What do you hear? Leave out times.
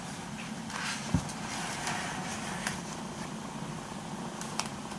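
Pencils and stationery handled on a desk: scattered light clicks and taps.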